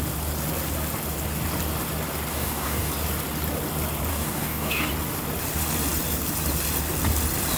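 Boat engine running slowly with a steady low drone.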